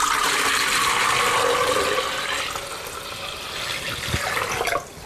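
Liquid poured from a plastic jug into a stainless-steel pot of plant material: a steady splashing pour that starts at once and tapers off over about five seconds.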